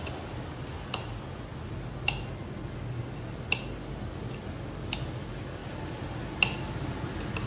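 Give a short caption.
A small DIP switch on a circuit board being flicked one slide at a time with a fingertip.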